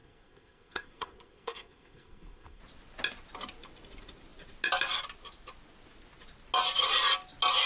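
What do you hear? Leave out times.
Utensil clinking and scraping against a stainless steel pot as cooked seed grain is scooped out onto plates. Scattered light clinks.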